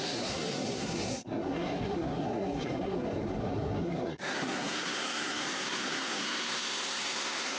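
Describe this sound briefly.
Model-jet turbine engines running with a high whine, heard as a string of short clips that cut abruptly one to the next.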